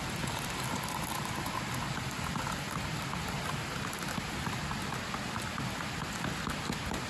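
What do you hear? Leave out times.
Hot water poured from a stainless steel kettle into ceramic mugs.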